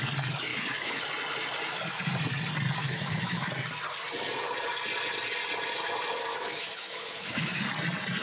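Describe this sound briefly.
Garden hose spraying a stream of water into a plastic drain inspection chamber, with water splashing and gushing through the chamber as the toilet-paper blockage breaks up and flushes away down the drain.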